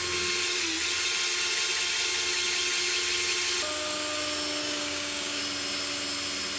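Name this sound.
drill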